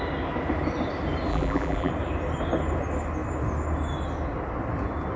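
Distant electric passenger train running on the line, a steady low rumble, with a few faint bird chirps over it.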